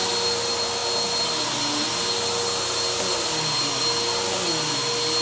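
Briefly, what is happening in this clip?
A bagless upright vacuum cleaner running steadily as it is pushed back and forth over carpet and a rug, with a whining motor tone and a pitch that wavers with the strokes.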